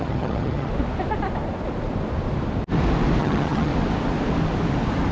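Steady rush of fast-flowing stream water. About two and a half seconds in it cuts out for an instant, then comes back a little louder.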